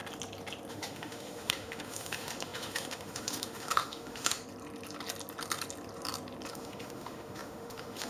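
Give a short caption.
Jack Russell terrier chewing and crunching a raw turkey neck.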